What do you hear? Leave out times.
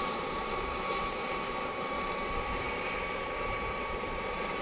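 Brass gas torch burning steadily, its flame on a small crucible to melt down silver powder into a bead. A steady whistle runs through the flame's rush.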